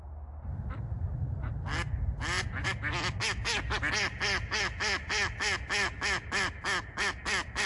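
Hen decoy duck quacking in a long, evenly paced series of about three to four quacks a second, starting about one and a half seconds in: the hen's landing call ("осадка") given at an approaching drake. Low wind rumble underneath.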